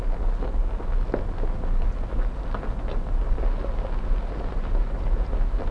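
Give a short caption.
Steady low rumble of a safari vehicle driving along, mixed with wind buffeting the microphone.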